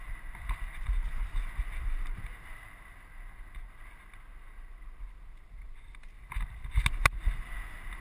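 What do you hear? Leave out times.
Mountain bike descending a rough, stony forest trail: wind buffeting the action camera's microphone.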